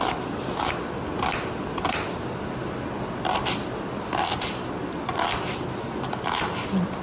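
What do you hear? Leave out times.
Food being cut with a blade.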